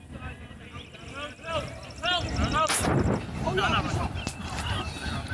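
Distant voices of players talking and calling out across the field, with one loud, brief burst of noise about two and a half seconds in.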